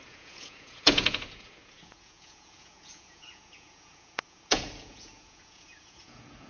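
Two loud bangs about four seconds apart, the first with a brief rattle, each dying away over about half a second, over faint birdsong.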